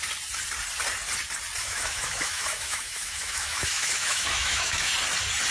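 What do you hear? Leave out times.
Oxen hooves and a plough sloshing through flooded paddy mud.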